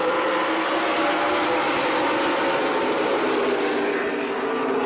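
A pack of NASCAR Cup stock cars running together under power on a restart, their V8 engines making a loud, steady drone of several overlapping pitches.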